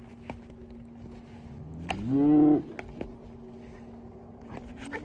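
One of the young cattle moos once. It is a loud call about a second long, rising in pitch, a little before the middle.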